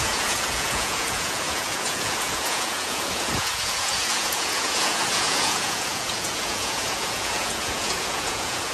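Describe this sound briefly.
Steady rain falling and pattering on a garden terrace.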